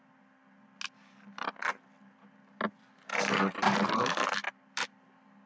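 Handling noise: about half a dozen sharp clicks and taps spread out, with a louder clattering, rattling scrape lasting over a second, about three and a half seconds in.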